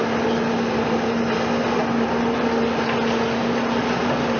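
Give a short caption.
Hydraulic demolition excavators working in concrete rubble: a steady engine and hydraulic drone with a constant low hum, over continuous rough noise with faint knocks of debris.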